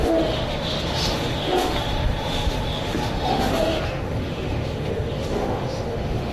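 Birds calling in the background, many short quick chirps through the whole stretch, with a few lower calls near the start, over a faint steady hum.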